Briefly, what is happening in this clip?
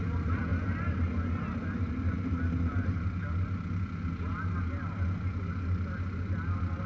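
Motorcycle engine idling steadily, a low, even hum, with indistinct voices in the background.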